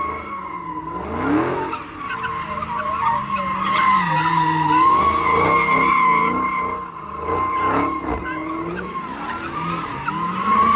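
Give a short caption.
Dodge Charger's tyres squealing continuously as it spins donuts, a steady, slightly wavering screech. The engine revs rise and fall several times underneath.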